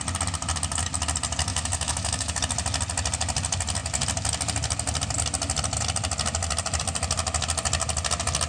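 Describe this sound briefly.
Open-exhaust race engine of a dirt drag truck idling with a low steady note.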